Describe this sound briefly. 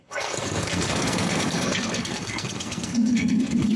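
Small petrol engine driving a corn cracker machine is started.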